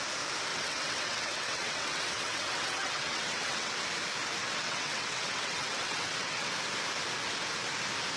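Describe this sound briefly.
Torrential rain pouring down onto flooded ground, a dense, steady hiss.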